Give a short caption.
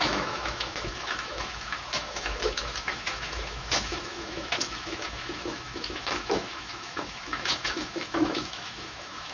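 Pork belly sizzling on a hot grill pan, with many irregular sharp crackles and pops from the rendering fat over a light steady hiss.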